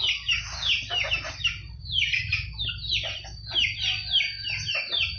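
Chicks peeping: many short chirps, each falling in pitch, overlapping in a steady stream.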